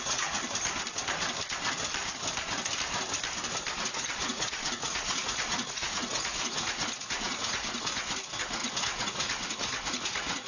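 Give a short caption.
Old Ruston Hornsby stationary diesel engine running steadily, with a fast, even mechanical clatter.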